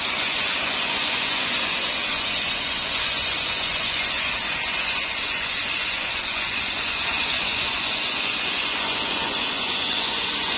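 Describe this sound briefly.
A large engine-driven band sawmill ripping a slab of trembesi (rain tree) timber lengthwise. The blade cutting and the engine make a steady, unbroken mechanical hiss and whine.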